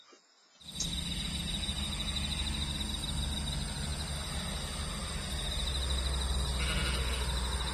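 Insects trilling steadily in a high, fast-pulsing chorus over a low rumble, starting about half a second in. A brief, higher call cuts in about six and a half seconds in.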